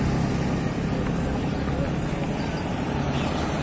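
Steady low rumble of a vehicle engine running.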